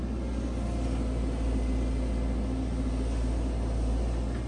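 Caterpillar tracked excavator's diesel engine running under load, a steady low drone, as the machine swings its arm and digs its bucket in to pull itself up a steep muddy slope.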